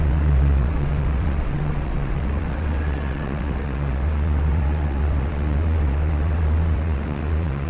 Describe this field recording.
The very noisy Tours station atmosphere. The diesel engines flood the huge station with a heavy drone sound. After a walk in the station, I buy a ticket in the office, and I go out near the fountain.